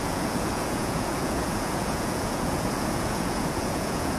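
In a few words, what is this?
weir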